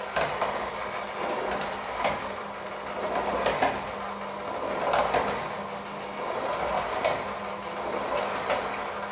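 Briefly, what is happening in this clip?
Electric hand mixer running steadily, its beaters working a thick mixture in a stainless steel bowl.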